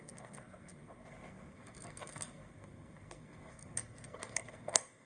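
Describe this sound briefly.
Handling of a leather magazine pouch: faint rubbing and small creaks of stiff leather.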